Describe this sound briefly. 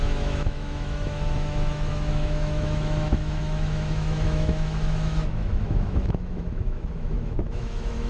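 BMW E30 race car's engine heard from inside the cockpit, pulling with its note slowly climbing.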